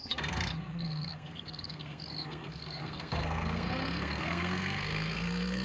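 Small van engine starting up and running, then pulling away about three seconds in, its note rising as it accelerates before cutting off. Birds chirp above the engine in the first half.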